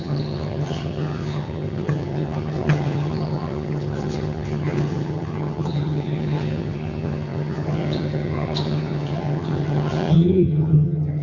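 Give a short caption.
A basketball bouncing on a concrete court during play, a few sharp knocks over a steady hum of spectators.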